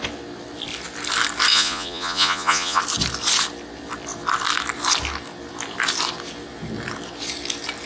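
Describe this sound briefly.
Crispy breaded fried chicken drumsticks handled in gloved hands and dipped in a bowl of thick red sauce.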